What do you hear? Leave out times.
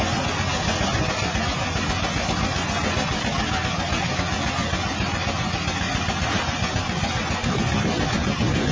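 Small engine of a compact walk-behind corn harvester running steadily under load, with a fast, even pulsing beat.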